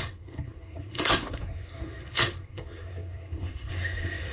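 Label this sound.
refrigerator door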